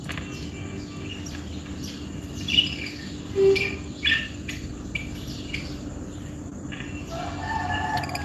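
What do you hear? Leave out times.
Pet lovebirds chirping.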